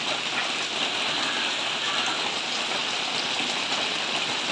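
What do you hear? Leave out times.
Steady rain falling: an even hiss dotted with many single drop hits.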